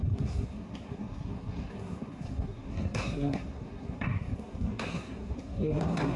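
Spoons and chopsticks clinking against ceramic plates and steel bowls while people eat, several separate sharp clinks over a low background hum.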